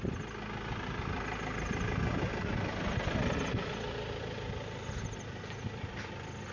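A vehicle engine running steadily under way, with road noise, and a couple of sharp knocks, the loudest about three and a half seconds in.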